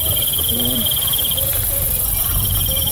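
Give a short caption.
Insects trilling in the grass.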